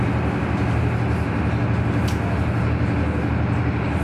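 Tour boat's engine running steadily, a constant low hum with water and hull noise, heard from inside the cabin. A faint tick sounds about halfway through.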